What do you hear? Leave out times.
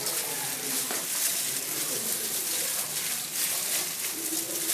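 A gloved hand mixing chopped spinach, potato and onion with gram flour and water in a glass bowl: faint wet squishing and crackly rustling of the plastic glove.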